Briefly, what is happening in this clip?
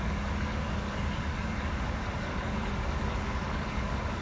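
Police SUV engine idling with a steady low rumble.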